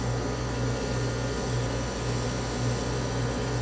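Airbrush unit running: a steady compressor hum with the even hiss of the airbrush spraying a light mist of food colour.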